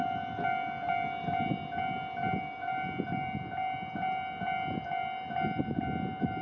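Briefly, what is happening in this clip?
Japanese railway level-crossing warning bell ringing in a steady, rapid repeating pattern while the barriers are down.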